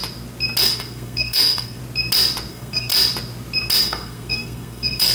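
PUK U5 micro TIG welder firing in rapid-fire mode, pulsing its arc onto wire-fed filler on steel. Each pulse is a short high tone with a sharp crackling snap, repeating evenly a little more than once a second.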